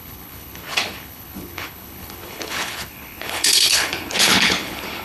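Ratcheting torque wrench working the crankshaft pulley bolt on a Subaru EJ25 engine: a single click about a second in, then a quick run of ratchet clicks near four seconds, followed by a short metallic clatter.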